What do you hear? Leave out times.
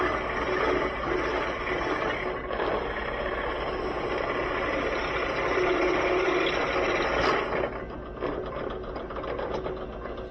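Drill press running with a tapered bit cutting into the inside of a hand-held 1-inch brass tube: steady motor whir with metal-on-metal rattle and grinding from the bit.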